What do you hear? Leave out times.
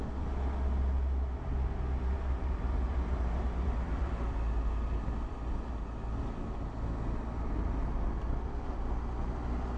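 Motorcycle engine running under way with loud, steady wind rumble on the microphone.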